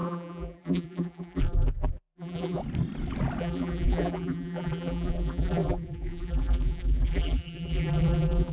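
A few clicks, then, about two seconds in, oars rowing an inflatable boat: water splashing and gurgling off the oar blades and the hull, with irregular knocks from the oars.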